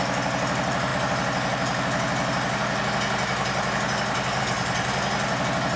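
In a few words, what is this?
motorcycle engine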